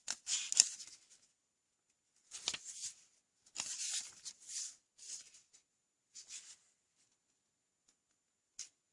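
Pages of a small paper instruction booklet being turned and handled: a series of short, dry paper rustles. The loudest comes about half a second in, several more follow through the middle, and a couple come near the end.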